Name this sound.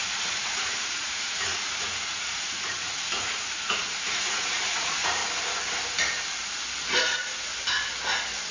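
frying food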